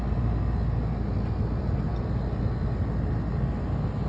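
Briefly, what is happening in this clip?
Lennox outdoor AC condensing unit running, its compressor and condenser fan making a steady loud drone, with the contactor held in by hand. The liquid line service valve is closed, so the compressor is pumping the system's refrigerant down toward zero psi.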